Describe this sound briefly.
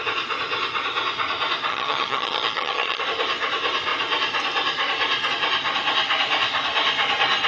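LGB Class IVk Meyer G-scale model steam locomotive running along garden railway track, a steady fast rhythmic rattle that grows gradually louder as it approaches.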